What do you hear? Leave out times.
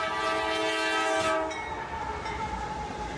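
Diesel freight locomotive's five-chime Nathan K5LA horn, sounding a series of long blasts with short gaps between them as the train approaches and passes. Under it runs the rumble and wheel clatter of the train on the rails.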